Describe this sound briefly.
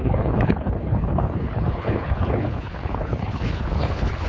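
Jet airliner on final approach passing over, its engines a loud rumble with a faint high whine that sinks slightly in pitch, mixed with wind buffeting the microphone.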